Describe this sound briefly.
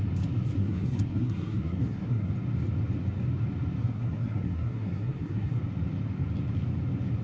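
Passenger train running, heard from an open coach window: a loud low rumble of wheels on rail with clickety-clack.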